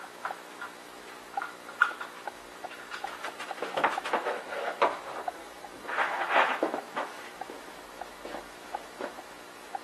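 Handling noise of a VGA cable and a small plastic converter box: light clicks of the connector and plug, then a burst of rustling and clattering as the box and cables are set down on a table, about three and a half to seven seconds in. Faint ticking about twice a second runs underneath.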